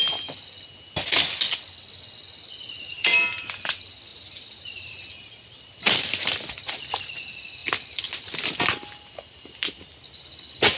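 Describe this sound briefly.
A long-handled harvesting blade hacking at oil palm fronds and frond bases: a dozen or more sharp chopping strikes at irregular intervals, with rustling between them. Insects drone steadily and high-pitched underneath.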